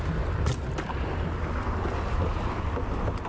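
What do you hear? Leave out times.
Steady wind and sea noise on a small fishing boat at sea, with a few short clicks and knocks.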